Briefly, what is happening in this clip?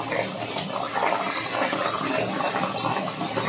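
Chicken-head curry with water just added, simmering in a kadhai on the stove: faint, steady bubbling of the gravy.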